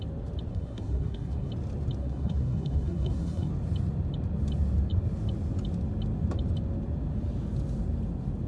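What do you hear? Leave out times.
Car cabin noise while driving: a steady low rumble of engine and tyres on the road.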